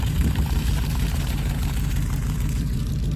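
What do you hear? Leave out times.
A steady low engine rumble with water from a hose splashing onto soil.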